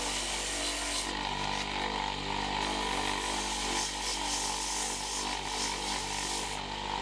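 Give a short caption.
Homemade mini lathe's electric motor running while sandpaper is pressed against the spinning wooden blank, giving a steady scratchy hiss over the motor hum.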